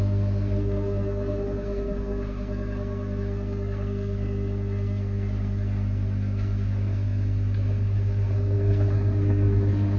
Lörick, Düsseldorf, Deutschland - Düsseldorf, Wevelinghoferstr, kybernetic op art objects
The sound of kybernetic op art objects of the private collection of Lutz Dresen. Here no.03 a small box with a moving metal form - here with voices in the background
soundmap nrw - topographic field recordings, social ambiences and art places